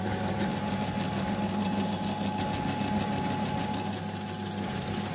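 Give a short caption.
Benchtop drill press running with a steady motor hum.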